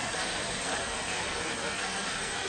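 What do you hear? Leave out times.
Waterfall-style bath spout pouring a wide sheet of water into an empty bathtub.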